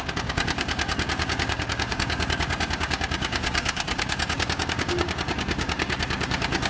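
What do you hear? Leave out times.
1957 John Deere 620LP tractor's two-cylinder LP-gas engine running while the tractor is driven, with a rapid, even beat of exhaust pulses.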